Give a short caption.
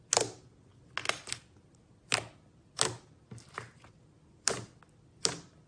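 Fluffy slime being poked, squeezed and folded by hand, giving sharp wet pops and clicks.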